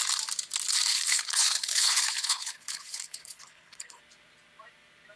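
Foil wrapper of a Select football card pack being torn open and crinkled for about three and a half seconds, dying down to a few faint clicks near the end.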